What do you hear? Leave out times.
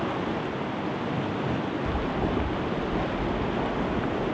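Fast, rocky river rushing over stones in a steady roar of water.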